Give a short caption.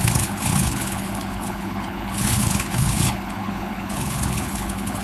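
Small paint roller being rolled over a mosaic tile wall with tile paint: irregular rubbing and scraping strokes.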